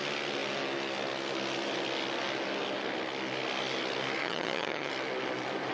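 Speedway motorcycles' 500cc single-cylinder methanol engines running flat out around the track, a steady loud drone with a stack of even engine tones.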